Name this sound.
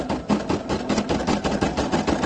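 embroidery machine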